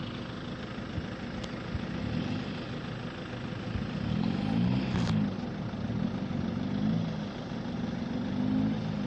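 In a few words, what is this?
truck engine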